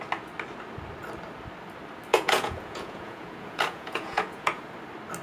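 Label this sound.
sewing machine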